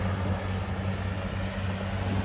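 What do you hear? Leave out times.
Heavy diesel engine of an earthmoving machine running under load with a deep, steady drone.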